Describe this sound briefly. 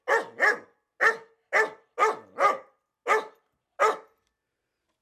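Five-month-old puppy, which the owner believes is a Foxhound–Beagle mix, barking at a skateboard.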